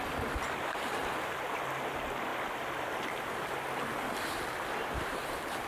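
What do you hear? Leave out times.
Steady rush of river water flowing past the bank.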